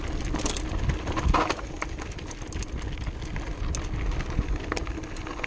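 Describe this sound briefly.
Mountain bike rolling fast down a loose gravel track: tyres crunching over stones, the bike rattling and clicking over the bumps, and wind rumbling on the helmet or chest camera.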